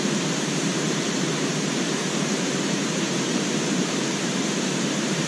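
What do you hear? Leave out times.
Steady rushing noise with no distinct events.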